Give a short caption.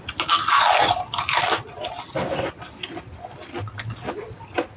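Close-up mouth sounds of a person chewing karedok, a raw vegetable salad, with rice.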